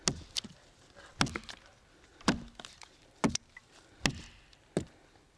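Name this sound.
axe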